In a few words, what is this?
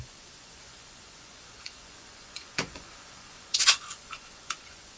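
clicks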